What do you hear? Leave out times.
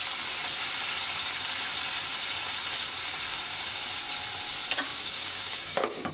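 Hilsa fish tail sizzling as it fries in mustard oil in a karahi, turned with a wooden spatula that taps the pan a few times.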